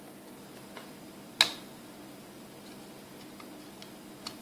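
Hard plastic Minion Happy Meal toy being handled and turned in the hands: one sharp click about a second in, and a few faint ticks later.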